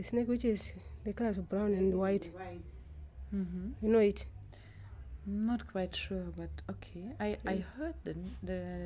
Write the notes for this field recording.
Barbara and Viola talk about the traditional patterns used in the weaving and some of their meanings, like the bream (the fish bone), the water (the Zambezi), the lightning or the hut (tracks 06 and 07). Earlier (track 2), they explained that the patterns were used in the traditional BaTonga beadwork and were then transferred in to weaving designs. The Ilala-grass, which is used in basket-weaving is an indigenous natural resource, while beads would need to be purchased. The entire recording with Barbara is archived at: